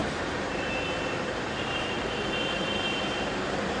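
Steady noise of vehicles in an enclosed car park, with a faint high whine for a couple of seconds in the middle.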